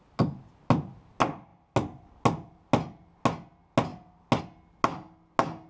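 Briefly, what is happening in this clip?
A hammer driving nails into fir floorboards in two quick runs of about a dozen blows each, with a few slower, heavier knocks between them.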